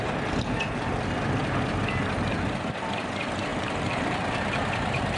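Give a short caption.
Large diesel truck engine idling close by, a steady low rumble under the general noise of an outdoor crowd.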